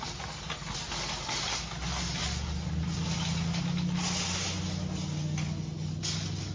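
A German shepherd chewing and crunching raw meat and bones, with a few sharp cracks. A loud, steady low engine hum runs underneath.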